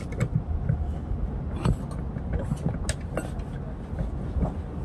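Scattered sharp clicks and light metallic clinks, a handful in all, over a low steady hum.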